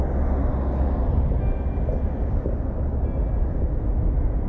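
Wind buffeting the camera microphone: a loud, uneven low rumble under a steady hiss.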